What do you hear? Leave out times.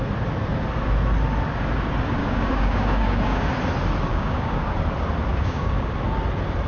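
Street ambience: a steady rumble of road traffic.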